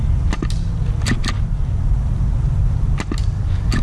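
Internally suppressed HPA VSR-10 bolt-action airsoft sniper rifle firing. Sharp clicks come in close pairs about four times, over a steady wind rumble on the microphone. The BBs are striking a tree in the line of fire.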